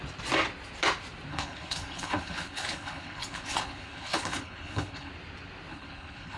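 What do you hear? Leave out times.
Hands tearing the plastic wrap off a cardboard trading-card box and opening it: scattered crinkles, taps and scrapes of plastic and card.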